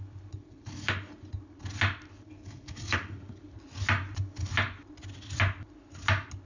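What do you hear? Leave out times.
Peeled potatoes being cut into chunks that drop into a stainless steel pot.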